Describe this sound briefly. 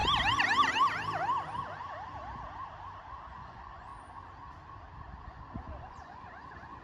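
Motorcade escort sirens passing.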